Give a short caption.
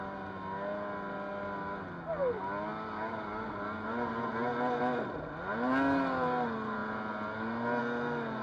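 Snowmobile engine climbing through deep snow, its pitch rising and falling with the throttle.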